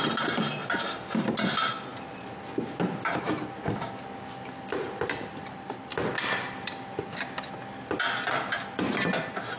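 Hand tools working on steel bolts: a ratchet wrench clicking in short runs, with metal clinks and knocks in between, as the bolts of a bracket under the car are undone.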